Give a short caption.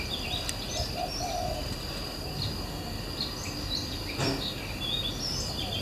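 Garden birdsong.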